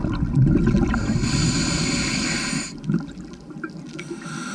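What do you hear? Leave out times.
Scuba diver's regulator breathing, recorded underwater.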